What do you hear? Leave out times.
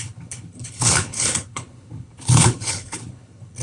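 Chef's knife cutting a red bell pepper on a wooden chopping board: an irregular series of crisp cuts, with the blade knocking on the board.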